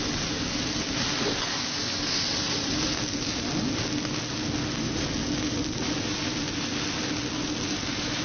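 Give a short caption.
Steak sizzling steadily on a hot teppanyaki steel griddle, with a few light taps and scrapes of metal spatulas and a knife against the plate.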